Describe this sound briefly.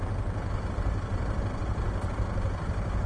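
Yamaha XTZ 250's single-cylinder engine idling steadily at a stop.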